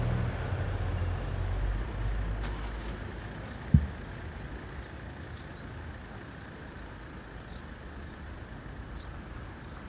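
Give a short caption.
A road vehicle running.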